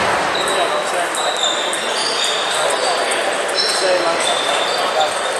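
Busy table tennis hall: a steady babble of many voices, with table tennis balls bouncing and clicking on tables and bats from the matches all around.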